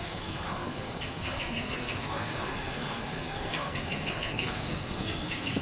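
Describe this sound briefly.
Insects calling outdoors.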